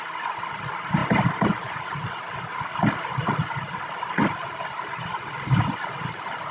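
Computer keyboard and mouse clicks: a handful of scattered sharp taps, two close together a little after one second, then single ones every second or so, over a steady background hum.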